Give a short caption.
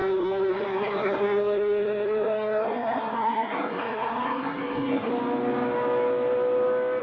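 Ford Cosworth DFR 3.5-litre V8 of a Spice SE90C Group C race car accelerating hard in one long pull.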